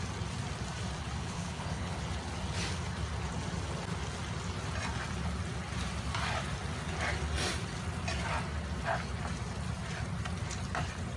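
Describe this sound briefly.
Chicken pieces and sliced onion frying in a nonstick pan while a spatula stir-fries them.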